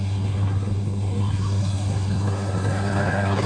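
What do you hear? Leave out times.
RC Pilatus PC-6 Porter model's motor and propeller whining as it flies low, rising in pitch several times as the throttle is opened, over a steady low rumble.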